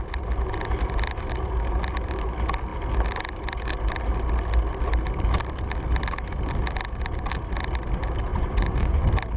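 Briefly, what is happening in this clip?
Wind rumbling and buffeting on the microphone of a camera riding on a moving bicycle, with frequent small rattles and clicks as the bike rolls over the pavement.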